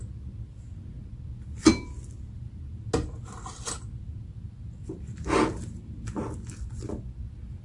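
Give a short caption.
Metal kitchen tongs lifting steamed buns from a stainless steel steamer basket onto a ceramic bowl: scattered light clicks and knocks, with brief rustles of the paper liners under the buns, over a steady low hum.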